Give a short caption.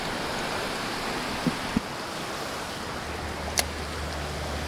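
Creek water running steadily over a shallow riffle, an even rushing noise.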